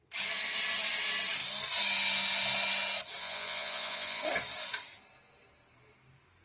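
Smiley NV9 USB banknote acceptor's transport motor whirring in several stages for about five seconds, with a couple of sharp clicks near the end before it stops suddenly: the acceptor's start-up cycle, with no note counted.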